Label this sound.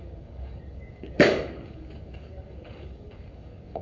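golf shot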